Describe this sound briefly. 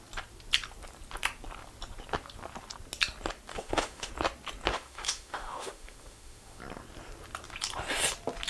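Close-miked chewing and biting of chicken curry with rice eaten by hand: a steady run of wet mouth clicks and smacks.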